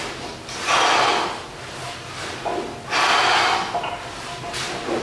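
A man breathing hard through the effort of heavy barbell curl reps: two loud, forceful breaths, about a second in and again about three seconds in.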